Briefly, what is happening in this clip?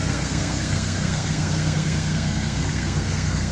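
An engine running steadily, heard as a low hum.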